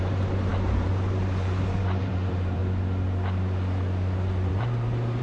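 Steady low wind rumble on the microphone over ocean surf washing against jetty rocks.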